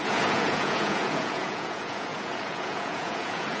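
Loud, steady rushing noise like hiss, starting abruptly and easing off slightly. A man's voice begins just before the end.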